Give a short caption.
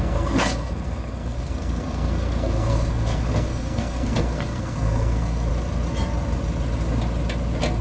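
Diesel engines of a JCB 3DX backhoe loader and a farm tractor running steadily.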